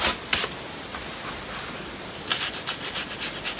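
Flat paintbrush rubbing acrylic paint onto paper, the bristles scratching faintly. There are two short strokes near the start, then a quick run of short strokes from about halfway.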